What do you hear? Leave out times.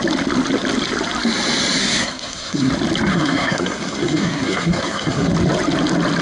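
Scuba diver breathing through a regulator underwater.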